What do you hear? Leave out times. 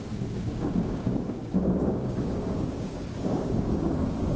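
Thunder rumbling almost without a break over steady heavy rain.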